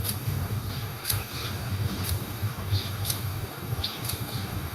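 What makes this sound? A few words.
room tone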